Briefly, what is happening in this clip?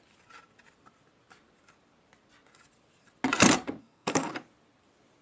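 Plastic parts of a model airliner being handled and fitted together by hand: scattered small clicks, scrapes and rubs, with a couple of louder knocks, one sharp click and a short rustling scrape along the way.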